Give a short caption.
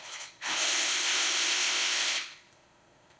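Power drill with a socket taking out the engine's oil pan bolts: a few short blips of the trigger.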